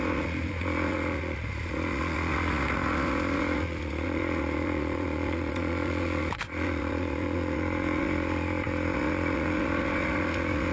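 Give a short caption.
A quad (ATV) engine running under throttle as it is ridden over a wet, bumpy dirt trail, with three sharp knocks from the machine hitting bumps.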